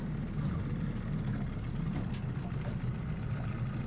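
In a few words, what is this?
outboard motor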